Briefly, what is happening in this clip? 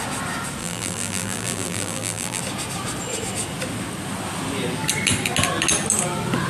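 Mostly quiet room tone.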